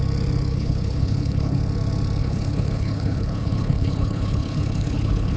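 A car engine idling steadily with a deep, even hum and no revving.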